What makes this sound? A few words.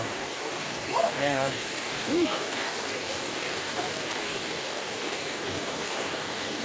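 spring water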